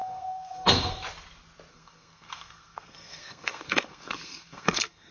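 A car's warning chime sounds steadily, then the door is shut with a heavy thud about half a second in and the chime stops just after. Scattered light clicks and knocks follow.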